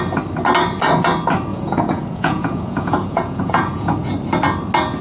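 Irregular metallic clicks, clinks and light knocks of hand tools and steel parts on the shaft, bearing and sprocket of a DR Field & Brush Mower gearbox being worked on, about a dozen scattered strikes.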